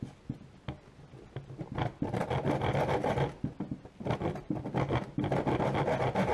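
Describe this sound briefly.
Stanley handsaw cutting through a wooden dowel.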